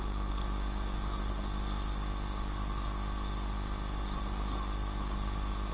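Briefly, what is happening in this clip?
Steady electrical hum and microphone hiss, with a few faint, short clicks of computer keyboard keys being typed.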